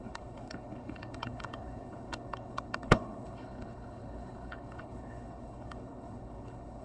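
A string of light clicks and taps from hands on bench equipment, the sharpest knock about three seconds in. After that only a faint, steady low hum remains.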